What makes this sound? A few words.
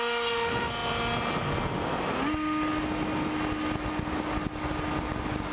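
electric RC plane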